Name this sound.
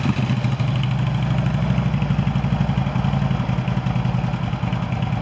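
motorcycle engine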